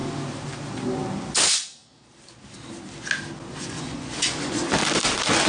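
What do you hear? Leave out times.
Gloved hands handling a gas blowback airsoft rifle's metal magazine: faint rustling.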